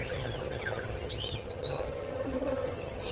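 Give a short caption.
Bush ambience.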